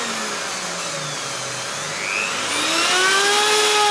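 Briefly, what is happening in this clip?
Electric plunge router running at a steady high whine.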